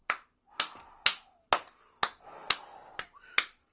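A man clapping his hands in excitement: about nine sharp claps, roughly two a second.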